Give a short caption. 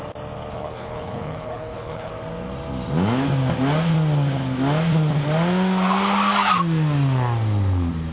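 Drag-racing car engines at full throttle: revving hard at the launch and climbing in pitch as they pull away down the quarter-mile strip.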